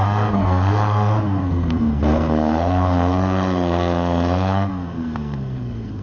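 A small rally car's engine running hard on a loose dirt course. Its pitch dips briefly about two seconds in, then falls and quietens near the end as the car slows to a stop.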